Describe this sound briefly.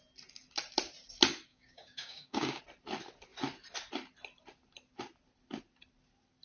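Scissors cut open a plastic snack bag.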